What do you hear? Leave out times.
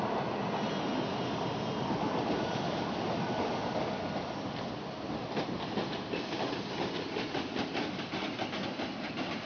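Passenger train running past on the main line.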